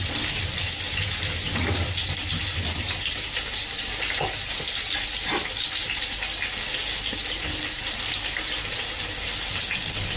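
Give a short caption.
Pot of pork and taro broth boiling on the stove: a steady bubbling hiss with scattered small pops over a low hum.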